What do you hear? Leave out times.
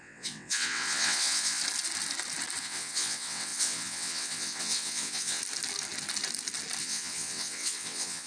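Egg-coated chicken and chana dal shami kebabs sizzling in a little hot oil on a flat tawa griddle.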